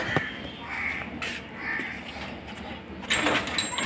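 Two faint bird calls about a second apart, followed near the end by a brief rustle with a light metallic clink.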